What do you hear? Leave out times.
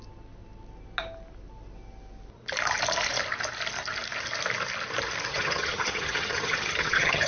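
Warm water poured into a glass mixing bowl for a water bath, in two long pours.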